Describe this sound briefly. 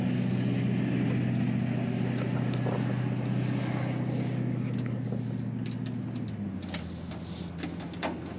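A vehicle engine running.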